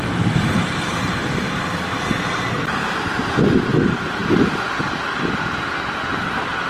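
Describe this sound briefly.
Diesel farm machinery running steadily: a Kubota tractor's engine with a rice combine harvester working close by.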